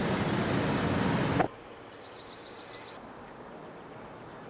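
Classic cars' engines running as they roll past in a procession, a steady rumble with hiss, which cuts off abruptly about one and a half seconds in. Quiet outdoor ambience follows, with faint high-pitched insect chirring.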